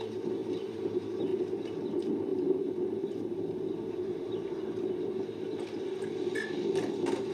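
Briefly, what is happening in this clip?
BMX bike knocking and clattering against a wooden quarter pipe and its metal coping: a handful of sharp knocks.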